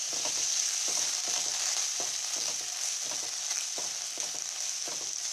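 Chopped apple frying in ghee in a non-stick pan, sizzling steadily, while a silicone spatula stirs and scrapes the pieces in quick repeated strokes, about two to three a second.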